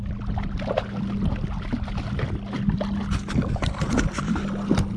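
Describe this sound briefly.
Water splashing and slapping at a boat's side as a hooked shark thrashes alongside, in short irregular bursts over a steady low hum.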